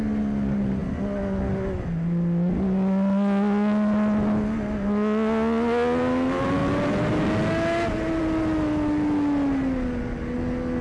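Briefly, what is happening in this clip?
2013 Triumph Daytona 675's three-cylinder engine at racing pace, heard from on the bike.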